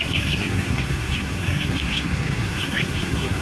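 Young silkie chickens peeping softly: short, quick high peeps, several a second, over a faint low rumble.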